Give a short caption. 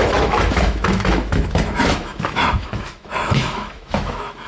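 Hurried footsteps going up stairs amid knocks and rustling from a handheld camera, with a person breathing hard.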